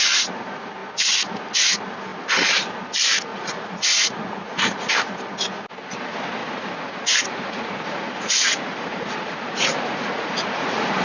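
MIG welder laying tack welds, sped up: about ten brief crackles of the arc, coming thick in the first two-thirds and more sparsely after.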